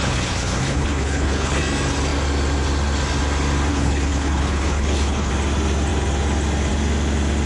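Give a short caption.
Kubota B2601 compact tractor's three-cylinder diesel engine running steadily while the tractor drives and works dirt with its front loader.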